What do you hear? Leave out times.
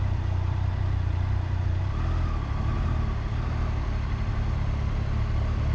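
Triumph Tiger 800 XCA's three-cylinder engine running under way, a steady low drone.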